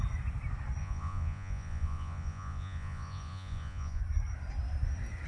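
Outdoor ambience: faint bird calls over a steady low rumble.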